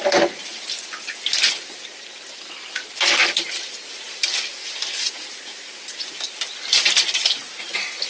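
Wet splashes and drips from a live fish just lifted from the live well, flapping and being handled in a dripping landing net on the deck. There are several short bursts, the loudest about two and a half seconds in and another cluster near the end.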